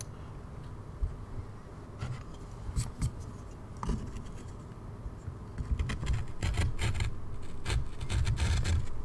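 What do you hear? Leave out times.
Hand carving tool scraping and cutting into a wooden woodcut block, close to the microphone.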